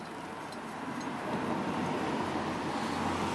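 A motor vehicle running, a steady rumble with a low hum that grows louder about a second in and then holds steady.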